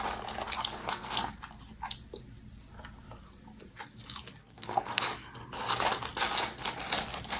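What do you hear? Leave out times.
A person chewing and crunching French fries with the mouth close to the microphone: faint, irregular runs of small crunches and wet mouth sounds with short pauses between mouthfuls.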